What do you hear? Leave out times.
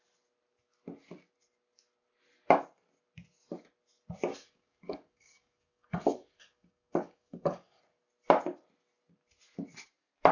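Hands patting and pressing egg pasta dough flat on a floured wooden board.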